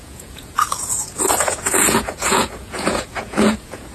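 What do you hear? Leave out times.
Crisp meringue cookie bitten into and chewed close to the microphone.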